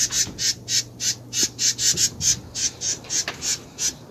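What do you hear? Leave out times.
A bird scolding.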